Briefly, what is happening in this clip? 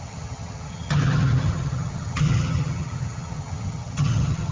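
Basketball bouncing on a hardwood gym floor: three heavy, unevenly spaced thuds, each ringing on in the hall's echo.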